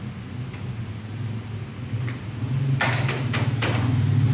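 A few sharp metallic clinks and knocks of hand tools on the motorcycle, starting about three seconds in, over a steady low mechanical hum that grows louder toward the end.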